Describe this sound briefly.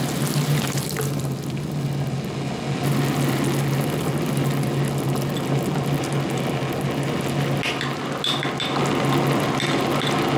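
Minced pork in broth simmering and bubbling steadily in a stainless steel frying pan, over a low steady hum.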